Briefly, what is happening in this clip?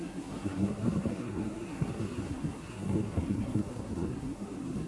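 Low, uneven throbbing rumble of a large mining haul truck's diesel engine as the truck drives.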